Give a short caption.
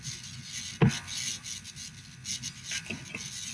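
Computer mouse being moved and clicked on a desk: a light rubbing with a few knocks and clicks.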